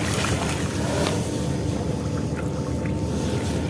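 Steady low sloshing and rustling of water as someone wades through a flooded swampy field, with a faint steady high whine underneath and a few light ticks.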